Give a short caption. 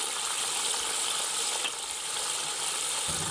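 Water gushing steadily up through a home-made PVC-pipe fluid-bed gold trap in a plastic bucket and spilling into a sluice box, a constant churning rush.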